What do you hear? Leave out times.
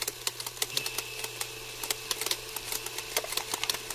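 A film projector running: a dense, fast mechanical clicking over a steady low hum, with a faint high whine that comes and goes.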